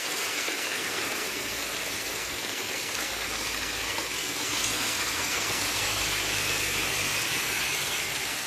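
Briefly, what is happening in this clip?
Heavy rain pouring down on a yard, a concrete walk and the street: a steady hiss of rain on wet ground and pavement.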